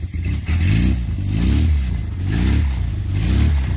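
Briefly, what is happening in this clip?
Shifty 900 motorcycle's Fiat 127 903 cc inline-four engine being revved again and again with the throttle.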